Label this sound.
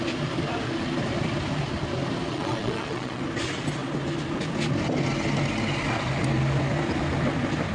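metal clinks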